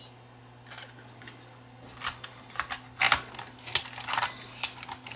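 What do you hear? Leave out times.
Scattered plastic clicks and knocks of a camcorder and a tape cassette being handled, over a steady low hum.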